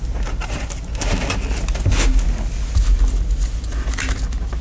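Trading cards being handled: faint rustling with a few soft clicks, over a low steady hum.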